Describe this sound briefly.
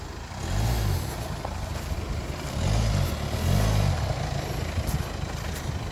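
BMW X1 E84 xDrive's 177 hp four-cylinder diesel engine with automatic gearbox running under load as the SUV crawls over sandy humps.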